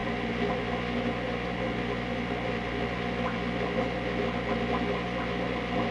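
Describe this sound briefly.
Steady background hum made of many held tones, unchanging throughout, with a few faint clicks and two very brief dropouts.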